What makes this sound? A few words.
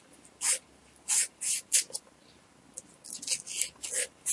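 rubbing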